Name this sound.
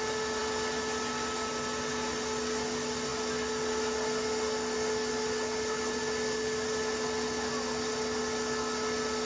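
steam locomotive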